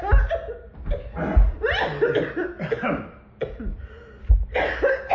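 A woman coughing in several bouts, with a short lull a little under three and a half seconds in.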